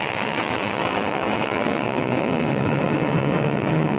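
Steady jet roar from a formation of jet aircraft flying past overhead, turning deeper toward the end as the jets move away.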